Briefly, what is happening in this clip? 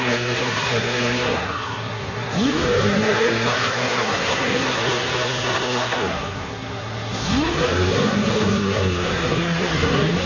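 Handheld orbital sander running against body filler on a sheet-metal firewall, a steady motor whine with grinding.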